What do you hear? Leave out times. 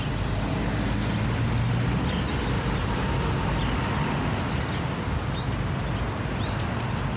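Outdoor ambience: many short, high bird chirps over a steady low rumble of distant traffic.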